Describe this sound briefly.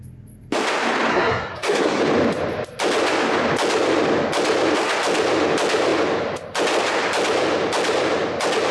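Noveske Infidel Gen 4 AR-15 rifle in 5.56 firing a magazine of quick single shots, each one echoing off the concrete indoor range.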